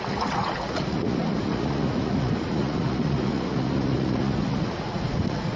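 Water splashing and lapping around an inflatable paddle board being paddled, with wind rumbling on the microphone. A few sharper splashes come about half a second in and again near the end.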